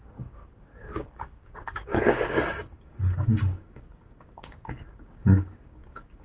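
A person chewing fried egg-coated tapioca skewers (cilor) in sauce close to the microphone, with wet mouth noises and small clicks. A short, loud noisy burst comes a little over one and a half seconds in.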